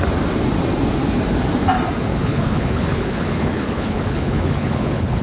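Electric trams rolling along street track: a steady rumble of wheels on rail and running gear, with a brief click about two seconds in.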